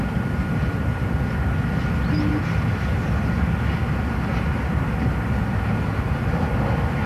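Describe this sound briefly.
Santa Fe diesel freight locomotives passing, a steady low rumble of engines and rolling stock.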